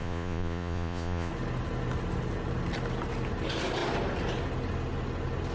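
Vehicle engine idling steadily while a utility trailer is rolled across concrete by hand, with a rolling, rattling noise about four seconds in and a couple of sharp metal knocks near the end.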